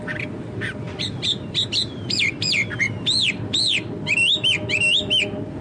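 Blackbird singing a phrase of arching whistled notes that rise and fall, ending in a quicker run of squeaky twittering notes, over a low steady background rumble.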